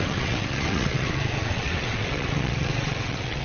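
Steady low rumble of road traffic, with vehicle engines running continuously and no single event standing out.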